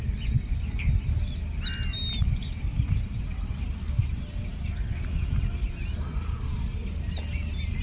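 Outdoor ambience: a steady low rumble with a few short, high bird chirps, a cluster about one and a half seconds in and another near the end.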